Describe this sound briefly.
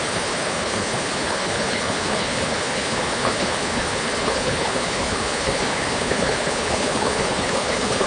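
Small mountain waterfall pouring over rock into a pool.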